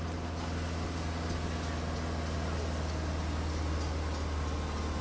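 Speedboat engine running steadily at speed while towing an inflatable tube, a low drone under the rush of the wake and wind.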